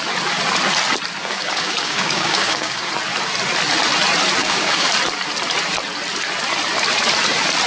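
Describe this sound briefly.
Steady rain falling on leaves, with many small drop ticks scattered through it.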